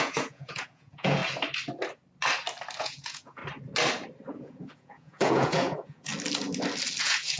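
Hockey card packaging being handled and opened: a run of short crinkling, scraping and knocking noises, a louder crackle about five seconds in, then a longer stretch of crinkling near the end.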